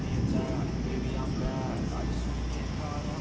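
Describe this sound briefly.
Steady low rumble of storm wind on the microphone, with a voice talking over it in short phrases.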